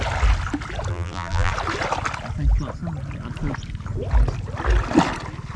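Shallow pond water splashing and sloshing irregularly as it is stirred during net fishing, with dull low thumps every second or so.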